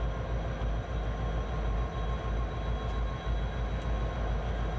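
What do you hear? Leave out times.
Diesel locomotives idling in an engine yard, a steady drone without much bass.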